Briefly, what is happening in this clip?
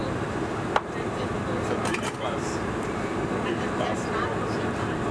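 Cabin noise inside a taxiing Boeing 747-400 airliner: a steady engine and air-conditioning rumble with passengers talking indistinctly in the background.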